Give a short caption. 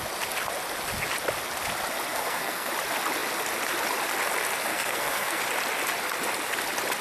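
Shallow mountain stream running and rippling over rocks in a steady rush, with a few scattered small clicks.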